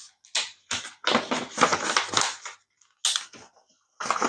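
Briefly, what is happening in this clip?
Paper pages of a booklet being flipped and rustled: a couple of short rustles.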